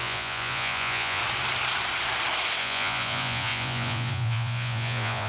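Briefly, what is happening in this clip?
Airbus A400M's four Europrop TP400-D6 turboprops at high power on its takeoff run: a loud, steady roar with a low propeller hum.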